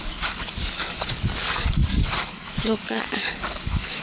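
Footsteps on a grassy path between rice paddies, with irregular low rumbling thumps on the microphone; a voice speaks briefly near the end.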